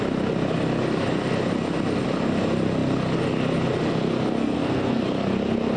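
Helicopter running steadily at close range: a loud, even drone of engine and rotor that does not change.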